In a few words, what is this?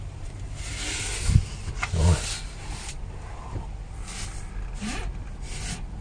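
cloth wiping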